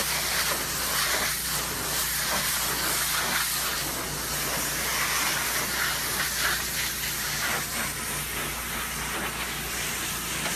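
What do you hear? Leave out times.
High-pressure washer wand spraying water onto a semi-truck tractor's cab back and frame: a steady, loud hiss of spray, with a steady low machine hum underneath.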